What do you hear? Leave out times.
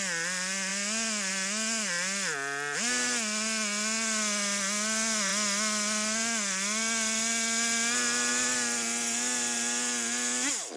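Two-stroke petrol chainsaw, mounted in a chainsaw-mill frame, running at full throttle while ripping lengthwise through a log to cut a slab.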